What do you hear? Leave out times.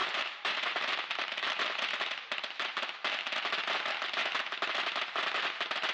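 Fireworks grand finale: many shells crackling and popping at once in a dense, almost unbroken rattle.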